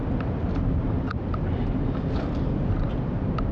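Steady low rumble of outdoor urban background noise, with several short sharp clicks and taps scattered through it, the loudest about a second in.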